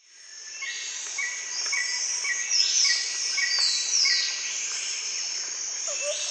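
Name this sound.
birds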